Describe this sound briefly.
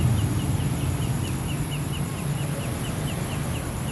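Muscovy ducklings peeping.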